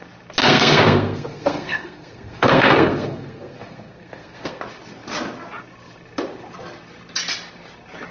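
Two loud, sharp bangs about two seconds apart, each trailing off over most of a second, followed by several fainter knocks.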